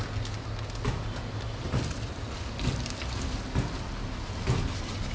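Hot oil sizzling in a large aluminium cooking pot as ground spices are shaken in from a plastic bag, with a steady low rumble underneath.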